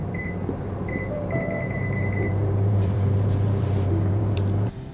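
Induction cooktop beeping as its buttons are pressed to switch on and raise the power: single beeps, then a quick run of beeps. A steady low hum follows as the hob heats the pot, and it cuts off about five seconds in.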